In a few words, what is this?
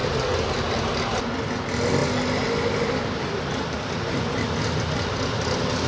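car engine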